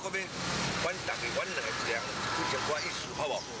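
A motor vehicle passing on the street under a man's talk; its noise comes up about half a second in and lasts about four seconds.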